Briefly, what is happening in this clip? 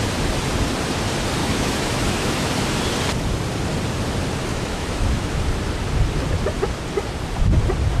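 Steady hiss of heavy rain.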